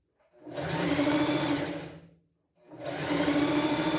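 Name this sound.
sewing machine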